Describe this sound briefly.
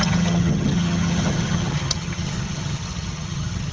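Engines of off-road 4x4s revving up and down as they labour through deep mud, the pitch rising and falling with the throttle.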